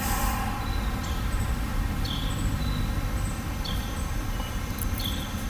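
Outdoor ambience: a bird giving short, downward-sliding chirps about every second and a half over a low, steady rumble, with a brief rustle about half a second in.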